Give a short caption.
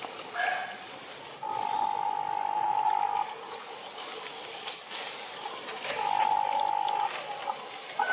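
Animal calls.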